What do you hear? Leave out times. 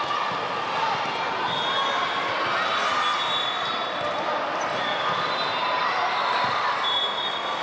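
Loud, continuous din of a volleyball match in a large sports hall: crowd chatter and shouting throughout, with short high squeaks scattered through it and occasional sharp thumps of the ball being struck.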